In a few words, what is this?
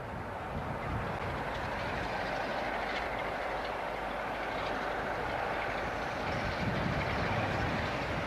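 diesel locomotive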